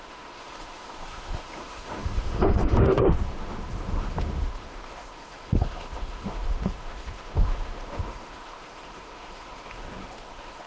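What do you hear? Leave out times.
Steady rushing and trickling of water heard through a submerged camera.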